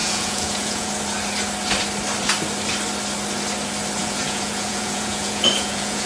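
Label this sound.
hum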